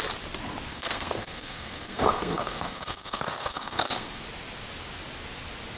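Metal and beaded costume jewelry clinking and shuffling against a plastic bag as hands rummage through the pile: a run of small clicks and crinkling rustles that stops about four seconds in.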